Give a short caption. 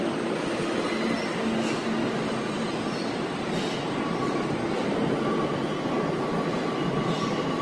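NYC Subway R160B train with Siemens propulsion departing an underground station, its cars rumbling steadily past the platform with wheel squeal.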